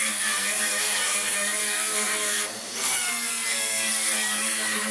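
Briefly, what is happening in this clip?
Electric angle grinder with a wire brush scrubbing rust off a steel sheet: a steady high motor whine over the scratching of the wire on the metal, wavering as the tool is pushed across the plate.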